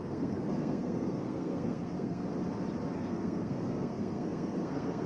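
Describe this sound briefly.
Tow boat's engine running steadily at speed, a faint steady drone under a continuous rush of water spray and wind noise on the microphone.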